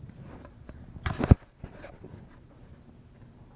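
A short burst of knocking and rubbing about a second in, ending in one sharp loud knock, then a few softer knocks: handling noise from the recording phone as it is moved.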